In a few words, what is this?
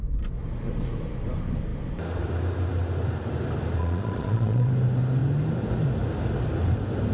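vehicle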